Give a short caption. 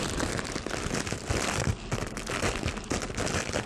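Packaging being crinkled and torn as an item is unwrapped by hand.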